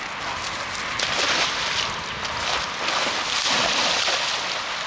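A dog splashing into a pond and thrashing through the water, a steady splashing that gets louder past the middle, with one sharp click near the end.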